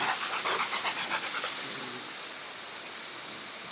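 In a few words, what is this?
dog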